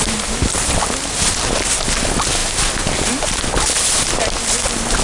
Trehörningsjö, vandring på stig - Walking trail
Walking alongside the Husån rapids through the woods on the trail back to Kerstins Udde for coffe discussions about the sound experiences on the soundwalk on World Listening Day, 18th july 2010.
Sweden, 18 July